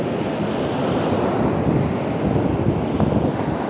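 Ocean surf washing onto the beach, with wind buffeting the microphone in an uneven low rumble.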